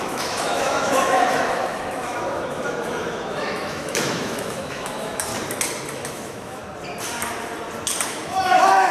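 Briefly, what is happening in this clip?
Table tennis ball clicking against paddles and the table in quick runs of rallies, with more ball clicks from other tables nearby. People's voices talk in the background.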